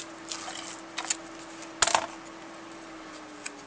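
A few short plastic clicks and paper taps from a handheld tape runner and cardstock being handled on a craft table, the loudest about two seconds in, as the adhesive-backed panel is set onto a kraft card base.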